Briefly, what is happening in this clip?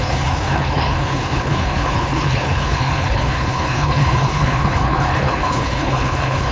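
Dubai Metro train running along its elevated track, heard inside the carriage: a steady low rumble with a faint hum over it.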